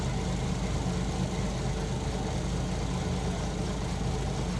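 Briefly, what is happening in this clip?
Toyota forklift engine idling steadily, a low, even hum.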